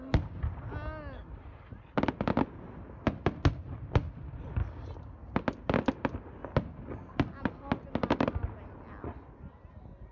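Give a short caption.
Aerial fireworks bursting in a rapid barrage of loud bangs and crackles.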